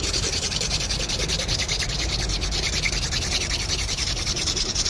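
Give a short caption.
Hand drill fire by friction: a cattail and cottonwood-root drill set, the spindle spun fast between the palms in a fresh notch of the hearth board. It makes a steady dry rubbing with a fine, rapid grain.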